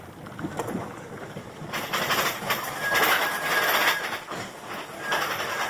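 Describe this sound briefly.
Arrow mine-train roller coaster cars rattling along steel tubular track and starting up a chain lift hill, the clatter coming in louder stretches, with a thin high squeal that comes and goes.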